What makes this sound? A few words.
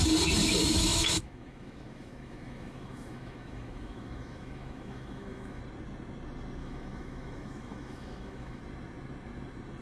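car interior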